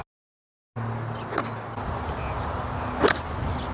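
Two short, sharp clicks about a second and a half apart, the second much louder, over a faint steady low hum.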